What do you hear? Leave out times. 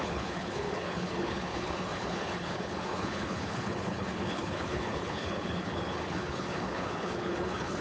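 Crude oil tank cars of a freight train rolling past on steel wheels and rail: a loud, steady running noise.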